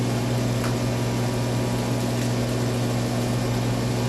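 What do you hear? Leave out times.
Microwave oven running with a steady low hum, with a few faint light clicks over it.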